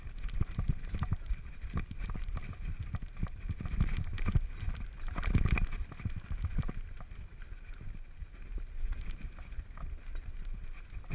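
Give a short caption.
Mountain bike rattling and clattering down a rocky trail, recorded by a camera mounted on the rider: irregular knocks as the wheels and suspension hit rocks, over a constant low rumble.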